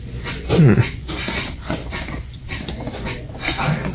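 A man's short, falling "hmm" about a second in, then faint shop background noise.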